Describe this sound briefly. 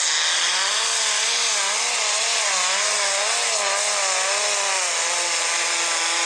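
Light super stock pulling tractor's turbocharged diesel engine running flat out under load during a pull.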